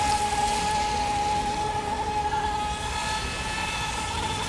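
Ecomaster Mini Mono RC mono-hull boat running at speed: a steady high-pitched motor whine over the hiss of the hull and spray on the water.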